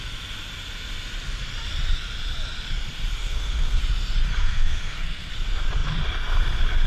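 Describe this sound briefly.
Skis sliding and scraping over packed snow, with wind on the microphone during a downhill run: a steady hiss over an uneven low rumble that swells and drops.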